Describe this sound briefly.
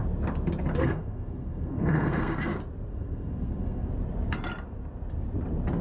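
Flatbed cargo straps being handled: nylon webbing pulled and rubbed over the load, with scattered clicks and clinks of metal hooks and strap winches on the trailer rail.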